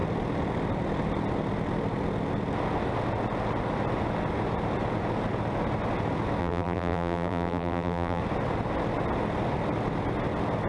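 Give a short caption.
Piston engine and two-blade propeller of a small high-wing light aircraft in cruise flight: a steady drone with rushing air, heard from outside the cabin.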